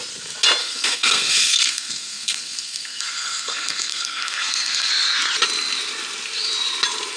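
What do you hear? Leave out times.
Wood fire crackling in a small folding camp stove, with many sharp irregular pops and clicks over a steady hiss, and occasional metal clinks from a cooking pot and its lid.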